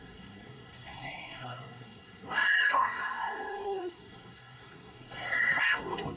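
Domestic cats yowling in a face-off, the drawn-out warning calls of a cat standoff: a faint falling yowl, then a loud, long falling yowl about two seconds in, and a louder wavering yowl about five seconds in that breaks up at its end.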